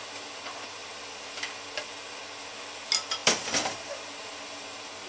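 Scattered clinks and knocks of cookware and kitchen utensils, a few short taps early on and a louder cluster about three seconds in, over a steady low hum.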